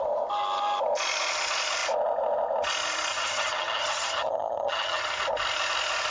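Huina RC excavator's electric motors and gearboxes whirring and grinding in a series of short start-stop bursts as the boom and bucket move and tip a load of mud into the dump truck.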